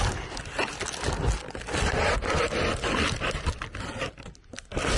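Plastic packaging crinkling and rustling against the cardboard box as a garment steamer wrapped in a plastic bag is worked out of it, irregular, with a few sharper knocks partway through.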